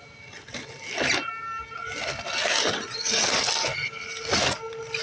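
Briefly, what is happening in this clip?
A 1/12-scale MN99S Land Rover Defender RC crawler driving over stones and dry leaves: irregular crunching and scraping of its tyres.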